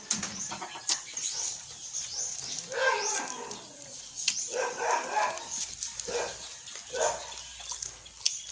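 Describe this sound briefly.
Close-up eating sounds: chewing and wet mouth clicks and smacks while eating with the hands.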